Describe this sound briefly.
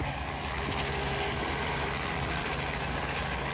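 Steady low drone of aircraft engines and propellers, a hum of several even low tones that holds level throughout.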